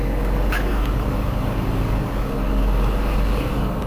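Engine of a Mercedes-Benz Citaro G C2 articulated bus idling with a steady low rumble while the bus stands stopped.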